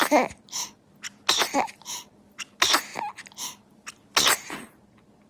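A newborn baby making four short, sharp bursts of breath, about a second and a half apart, each trailing into a smaller sound.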